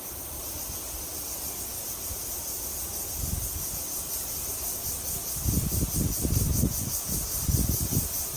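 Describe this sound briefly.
Insect chorus: a steady, high-pitched, finely pulsing drone.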